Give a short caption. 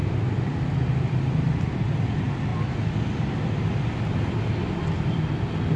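Steady low rumble of background noise like street traffic.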